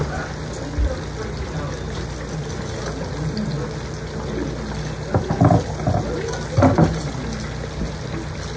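Hot oil bubbling and sizzling steadily in an electric deep fryer as flour-coated chicken fries. A few sharp clicks come about five and six and a half seconds in.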